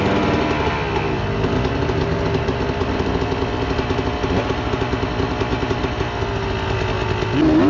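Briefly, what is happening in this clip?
Dirt bike engine running loud at a fairly steady pitch.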